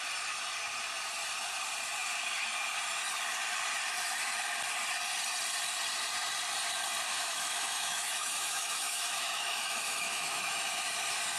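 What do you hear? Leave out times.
A steam train approaching, its sound growing steadily louder.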